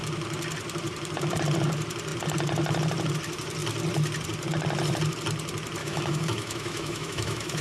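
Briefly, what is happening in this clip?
A small machine running faintly and steadily with a fast clicking rattle over a low hum.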